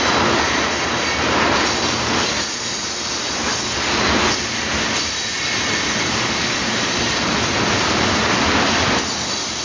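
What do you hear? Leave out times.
Tank cars of a freight train rolling past on steel wheels, with a steady rumble and clacking as the wheels pass over the rails.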